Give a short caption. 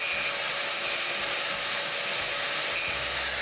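Small handheld angle grinder running at full speed, its disc grinding and trimming an acrylic turn-signal housing, with a steady whine over the grinding noise.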